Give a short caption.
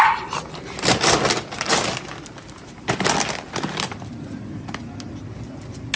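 Beagle puppy yipping and barking.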